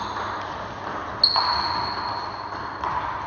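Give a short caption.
Table tennis rally: the celluloid-type ball clicking back and forth off the bats and the table, a string of sharp knocks with a short ringing tone after several of them.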